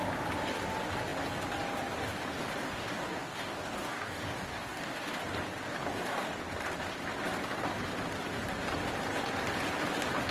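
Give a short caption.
Heavy rain falling steadily: an even hiss with scattered sharp ticks of individual drops striking nearby surfaces.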